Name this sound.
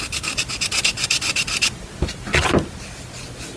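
sanding block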